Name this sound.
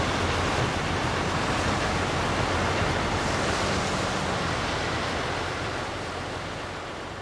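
waterfall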